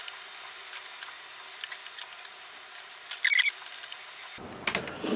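Light handling noises: scattered faint clicks, with a short scratchy squeak about three and a half seconds in, from makeup supplies being handled.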